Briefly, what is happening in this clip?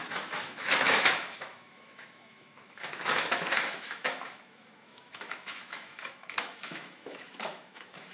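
A black shopping bag rustling and crinkling as a kitten scrambles into and around it, in irregular bursts.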